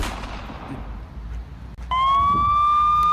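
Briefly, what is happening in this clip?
A siren wailing: a loud, steady high tone starts abruptly, slides slowly down in pitch.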